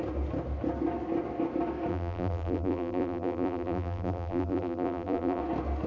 Ascolto il tuo cuore, città. I listen to your heart, city. Several chapters **SCROLL DOWN FOR ALL RECORDINGS** - FlashMob al tempo del COVID19” Soundscape
Friday March 13 2020. Fixed position on an internal terrace at San Salvario district Turin, three days after emergency disposition due to the epidemic of COVID19.
Start at 6:18 p.m. end at 6:48 p.m. duration of recording 30'00''
Piemonte, Italia